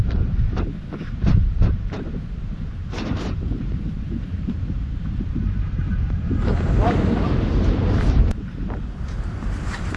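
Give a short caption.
Footsteps of someone walking a dirt and gravel path, with scattered clicks and rustles over a low rumble of wind on the microphone.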